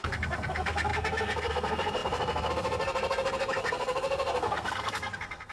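Laughing kookaburra calling: a rapid, rolling chatter of pulsed notes lasting about five seconds, dropping in pitch and fading near the end.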